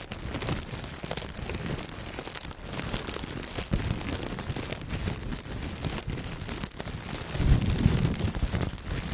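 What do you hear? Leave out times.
Blue inflated plastic air-cushion packaging crinkled and squeezed against the microphone, a dense crackling.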